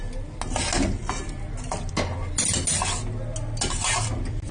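Metal spoon scraping and clinking against the side of a metal pot as it works through thick chicken korma: a run of short scrapes and knocks, the loudest just past the middle.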